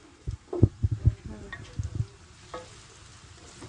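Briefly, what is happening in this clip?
Diced onion and carrot frying in oil in a deep pan, with a faint steady sizzle.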